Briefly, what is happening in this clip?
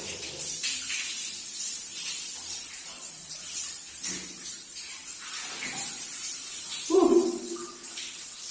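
Water running steadily and splashing as a man rinses his hair, with a steady hiss.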